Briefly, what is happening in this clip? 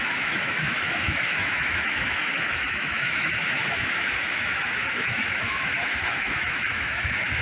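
Ocean surf breaking and washing up the beach: a steady rushing hiss.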